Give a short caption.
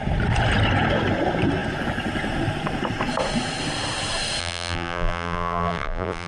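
Scuba diver's regulator breathing heard underwater through a GoPro housing.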